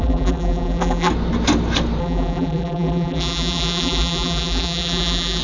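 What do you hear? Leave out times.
A wire mesh basket of metal 3D-printed parts clinks and rattles against a stainless steel ultrasonic cleaner's tank as it is set in, with a few further clicks.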